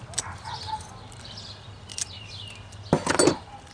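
Tin snips cutting a thin sheet of flexible stone veneer: a few small clicks and snips, then a louder crackling burst about three seconds in.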